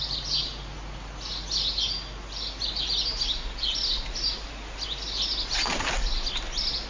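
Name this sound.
birds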